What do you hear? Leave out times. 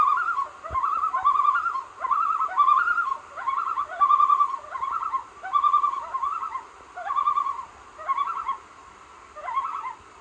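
Common loon calling.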